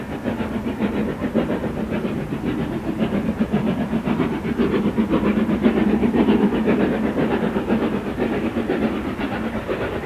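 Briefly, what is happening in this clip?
Steam locomotive hauling a passenger train.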